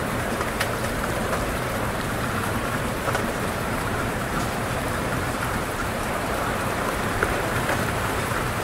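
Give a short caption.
Steady rain falling, an even hiss of drops, with a few isolated sharp ticks standing out.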